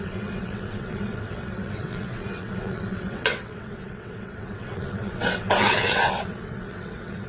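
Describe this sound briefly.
A spoon stirring a crumbly rfiss mixture in a large bowl.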